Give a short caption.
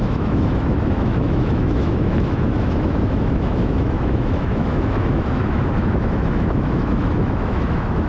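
Steady road noise of a car driving along a multi-lane city highway: an even, low tyre-and-engine rumble with wind, unchanging throughout.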